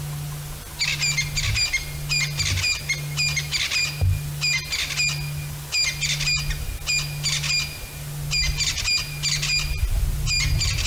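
A bird chirping in a quick run of short, repeated phrases, each a cluster of sharp high notes, starting just over half a second in and going on until shortly before the end. A low rumble builds underneath in the last few seconds.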